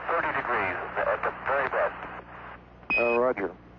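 Crackly, narrow-band space-to-ground radio voices, followed a little after three seconds by a short high beep, the Quindar tone that keys a Mission Control transmission.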